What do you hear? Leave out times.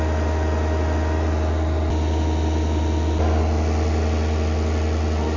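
Avant 528 mini loader's engine running steadily with a deep hum while its hydraulic pump is held at the pressure limit. The gauge reads about 345–350 bar, the machine running against the brake to test the power control valve setting.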